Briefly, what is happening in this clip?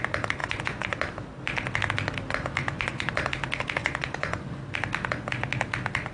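Continuous typing on a Rainy75 mechanical keyboard after its custom mod, with SA-profile ABS double-shot keycaps, modded stabilizers and replaced foam. A dense stream of key clacks with a few short pauses, meant to sound deeper than it did stock.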